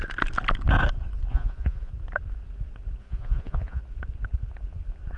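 A burst of crackling scrapes and knocks as an action camera is pushed through slush into an ice-fishing hole, cutting off about a second in. Then comes the dull, muffled rumble of the camera under water, with faint scattered ticks.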